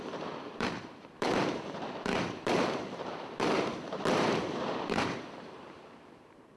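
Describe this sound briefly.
A 114-shot category 3 firework cake with 25 and 30 mm tubes firing shot after shot.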